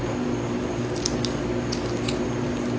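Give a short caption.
Flexible silicone molds being flexed and peeled off cured resin pendants.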